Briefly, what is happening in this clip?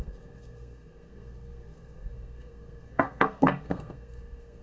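A few faint knife cuts in basswood.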